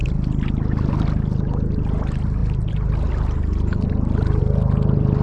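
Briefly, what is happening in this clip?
Water sloshing and splashing around a kayak, with frequent small knocks and a steady low hum underneath.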